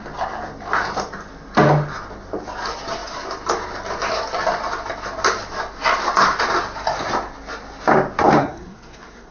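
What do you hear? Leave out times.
Irregular knocks, clicks and rustling as computer parts and their packaging are handled by hand, with a few sharper knocks standing out.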